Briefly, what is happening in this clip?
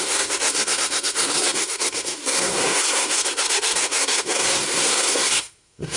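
Fingers scratching and rubbing the fabric cover of a cushion in a fast run of strokes.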